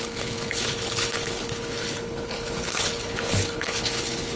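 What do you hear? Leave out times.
Bubble wrap and plastic parts bags crinkling and crackling as they are handled in a cardboard box, with scattered sharp crackles.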